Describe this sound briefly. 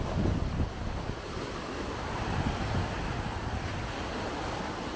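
Small waves breaking and washing up a sandy shore at the water's edge, a steady surf wash, with gusts of wind buffeting the microphone.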